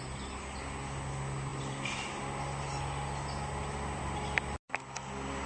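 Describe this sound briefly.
Outdoor background ambience: a steady low hum under a light haze of noise, with a few faint short chirps and clicks.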